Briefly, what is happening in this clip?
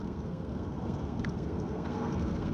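Steady road and engine rumble inside a moving car's cabin, the tyres running over a rough, patched road surface.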